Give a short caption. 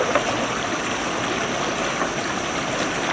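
Shallow rocky stream flowing and trickling over stones, with three sharp knocks well apart as stones are turned over in the stream bed.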